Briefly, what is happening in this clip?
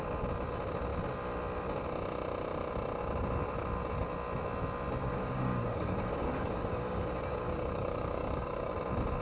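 Yamaha F1ZR's 110 cc single-cylinder two-stroke engine running at a steady pitch while riding at cruising speed, heard from the bike with wind rumbling on the microphone.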